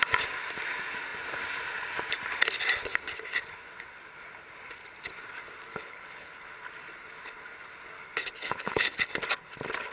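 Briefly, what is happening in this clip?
Engine of a small watercraft on a lake: a steady hum over wind and water noise.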